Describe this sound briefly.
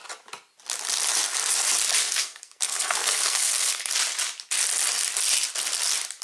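Plastic bags of Lego pieces crinkling and rustling as they are handled and pulled out of a cardboard box. Light scattered rustles and clicks as the box is opened.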